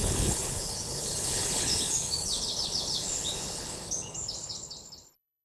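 Outdoor nature ambience: a steady high hiss with two quick runs of short, high chirps, fading out near the end.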